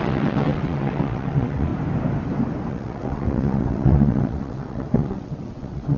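Thunder rumbling and slowly dying away over a hiss of rain, swelling again briefly about three and a half seconds in.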